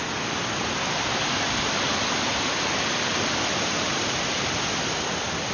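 Steady, even rush of water cascading down a creek or waterfall.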